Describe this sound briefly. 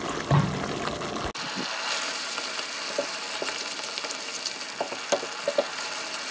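Thick cornflour halwa mixture bubbling and sizzling in a nonstick pan as it is stirred with a silicone spatula.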